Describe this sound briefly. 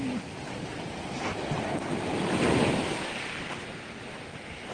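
Small waves breaking and washing up over a pebble beach.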